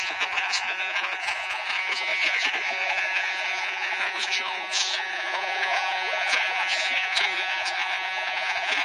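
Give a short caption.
Televised NFL game playing back through a device speaker: steady stadium crowd noise with a male commentator talking over it.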